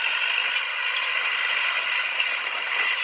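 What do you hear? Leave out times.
Bulldozer at work: engine running with a steady clatter and squeal from its steel tracks.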